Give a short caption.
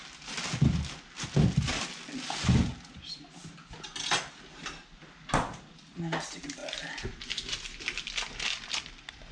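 Kitchen handling noises around a large aluminium stockpot on an electric stove: scattered clinks, knocks and a few heavier thuds at irregular moments, with faint talk in the background.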